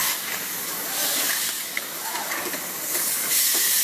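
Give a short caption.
Pneumatically driven automatic bag-forming machine running through its cycle: a steady mechanical clatter with clicks, broken by several short, loud hisses of compressed air as its cylinders fire and vent.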